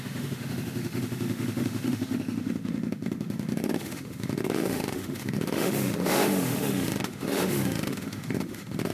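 Can-Am Outlander 800 Max ATV's V-twin engine, fitted with an HMF Utility aftermarket exhaust, starting up and idling. From about three seconds in, the throttle is blipped several times, the pitch rising and falling with each rev.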